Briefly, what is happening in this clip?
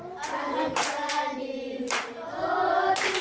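A children's choir singing a hymn together, clapping their hands on a steady beat.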